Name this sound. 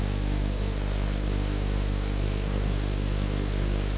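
camcorder noise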